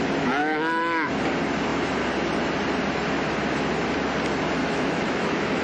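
Gas chainsaw running at full throttle, cutting through the base of a large tree trunk. About half a second in, a short tone rises and falls over the saw.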